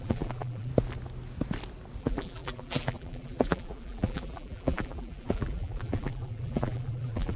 Tårngade, Struer, Denmark - Dry leaves on Tårngade, Struer (left side of street) 2 of 2
Start: Ringgade/Tårngade
End: Tårngade/Danmarksgade